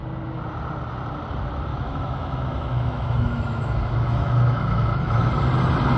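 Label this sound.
fire engine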